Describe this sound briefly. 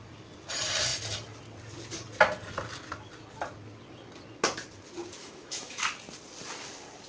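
Handling noises: scattered clicks and knocks of cut PVC pipe pieces and tools being picked up and set down on a workbench, with a few short scraping rustles.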